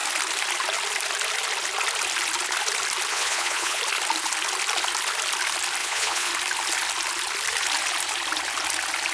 Blatno, Czechia - Bílina
Walking towards the source of the Bilina river. Binaural recording, soundman, zoom H2n